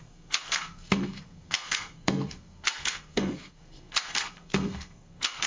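Meto 2600-series handheld labeling gun being squeezed repeatedly, each stroke a sharp double clack of the trigger going in and springing back. About ten strokes at an even pace of just under two a second.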